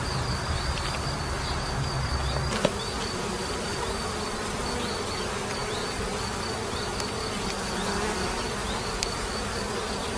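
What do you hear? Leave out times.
Honeybees buzzing at the entrance of a Warré hive: a steady hum of many bees flying in and out, with a steady high pulsing tone above it and a few faint sharp clicks.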